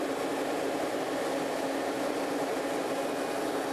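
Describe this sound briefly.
Electric leaf blower running at full speed, a steady whine over a rush of air.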